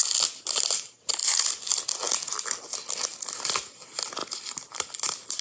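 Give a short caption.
Sticky tape and paper crinkling and tearing as they are handled and taped down, with irregular crackles and sharp snaps.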